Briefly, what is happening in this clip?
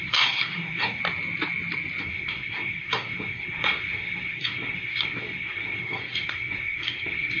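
Eating noises from a metal spoon scraping and clicking on a paper food wrapping, with chewing, as scattered small clicks.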